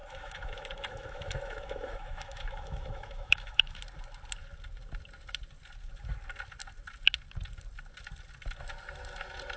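Muffled underwater sound from a camera held below the sea surface: a low rumble of moving water with scattered small clicks and a faint steady hum. It grows louder with heavier low thumps near the end.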